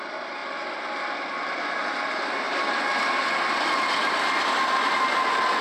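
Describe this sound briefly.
Freight train with GE diesel locomotives, a BNSF ES44C4 leading and a CSX C44-9W, running and passing close by: engine noise and steel wheels on rail.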